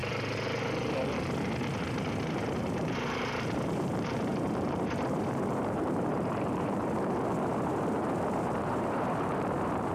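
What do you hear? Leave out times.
Scooter engine running steadily while riding, heavily mixed with wind rushing over the microphone.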